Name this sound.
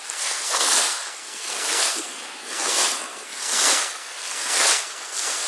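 sea water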